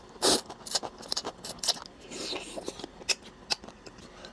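Close-miked eating sounds: rice vermicelli noodles slurped in near the start, then chewing with a run of short wet clicks and smacks from the mouth.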